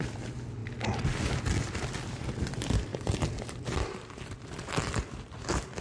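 Plastic packaging bags crinkling and rustling as hands dig through a box of bagged toys, in irregular crackles with a few louder ones near the end.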